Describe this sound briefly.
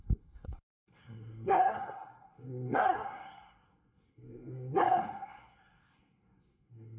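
Large dog barking.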